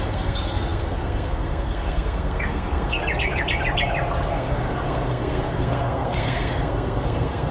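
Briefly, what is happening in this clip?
A bird calling outdoors in short runs of quick chirps.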